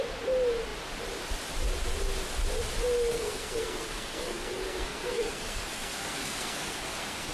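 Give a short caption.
Owls hooting, many short hoots in series with a few pauses, over a steady wind hiss.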